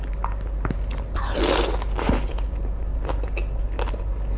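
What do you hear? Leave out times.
A person biting into and chewing lobster meat, with small clicks and crackles as shell is pulled away between bites.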